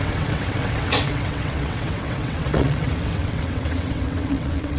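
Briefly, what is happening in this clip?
Food sizzling in a frying pan, a steady crackling hiss.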